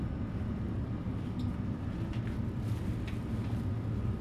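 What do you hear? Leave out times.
Steady low hum of refrigerated display freezers and store ventilation, with scattered light clicks and knocks.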